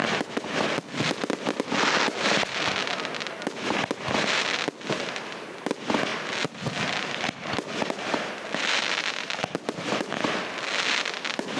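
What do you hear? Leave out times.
Fireworks finale.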